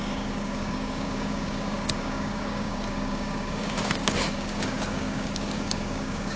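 Steady low hum of the Scania R500's 16-litre V8 idling, heard inside the cab, with a few light clicks.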